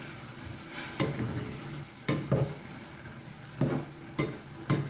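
Slotted metal spatula stirring cooked urad dal in a metal pot, scraping and knocking against the pot about six times over a steady sizzle of the simmering dal.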